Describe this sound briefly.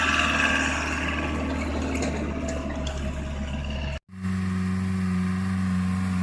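ARO 4x4 off-roader engine held at high, steady revs while the vehicle pushes through deep snow.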